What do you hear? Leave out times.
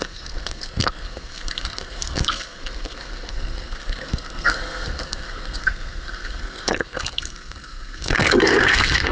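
Sea water sloshing and splashing against a swimmer's waterproof camera as it rides the surface, with sharp drip-like ticks.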